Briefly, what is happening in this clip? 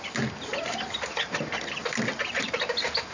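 Bantam hens clucking and calling.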